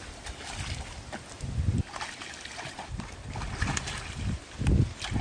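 Hooked fish thrashing at the surface of a pond, making irregular splashes, the heaviest about one and a half and four and a half seconds in.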